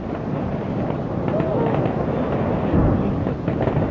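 Distant aerial fireworks heard from several kilometres away: scattered sharp pops and bangs, about a dozen in four seconds, over a steady background hiss.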